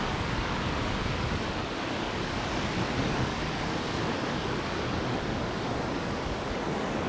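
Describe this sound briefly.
A tall waterfall's falling water making a steady, loud rushing noise.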